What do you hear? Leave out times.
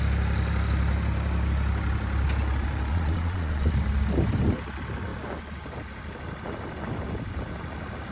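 Massey Ferguson 135 tractor engine running steadily while pulling a plough.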